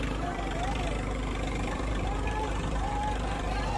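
Diesel engines of a Swaraj 855 and a John Deere tractor running steadily under load as the two pull against each other on a chain, with the voices of a crowd calling out over them.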